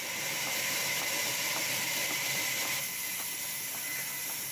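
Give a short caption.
Large belt-driven sawmill band saw running steadily.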